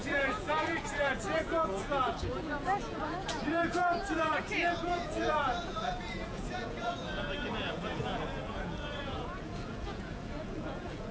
Istanbul spice market soundwalk
recording of the dealers at the spice market, early evening in November.
Fatih/Istanbul Province, Turkey